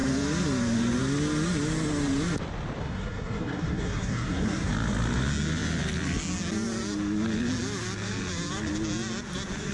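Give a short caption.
Dirt bike engine revving hard under race acceleration, its pitch climbing and dropping again and again as it shifts through the gears, over a steady rushing noise. The sound jumps abruptly a few times where the footage is cut.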